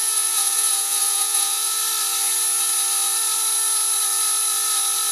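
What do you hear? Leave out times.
Dremel rotary tool with a routing bit running at steady high speed, a high whine with several pitches.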